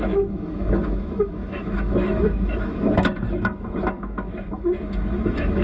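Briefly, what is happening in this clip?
Off-road vehicle crawling over a rocky trail.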